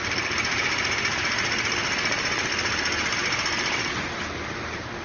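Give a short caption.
Keestar LoopSEW65 automatic FIBC loop-attaching sewing machine running at speed, its needle clattering rapidly as it stitches a lifting loop onto woven bag fabric.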